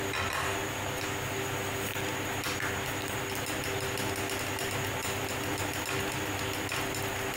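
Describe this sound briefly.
Silicone spatula working thick mango pulp through a fine metal mesh sieve resting on a glass bowl: faint scattered ticks and scrapes.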